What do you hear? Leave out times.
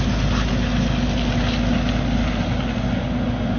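Crawler excavator's diesel engine running steadily as the machine tracks down off a trailer.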